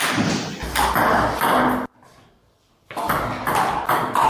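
Table tennis ball clicking off the bats and table in sharp, ringing ticks. The ticks break off for about a second of dead silence a couple of seconds in, then start again.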